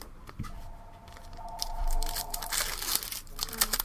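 Foil trading-card pack wrapper being crinkled and torn open by hand, with crackling rustles, loudest about two seconds in.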